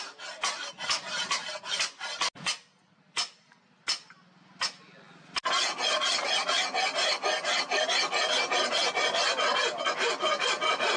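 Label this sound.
metal file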